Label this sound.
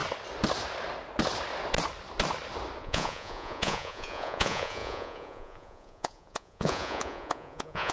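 shotgun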